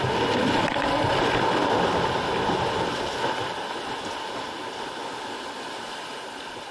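Flume ride boat going down the drop and hitting the water: a rush of water and wind builds to a loud splash about one and a half seconds in, with a sharp clank just before it. The rush of water then fades steadily as the boat runs on along the channel.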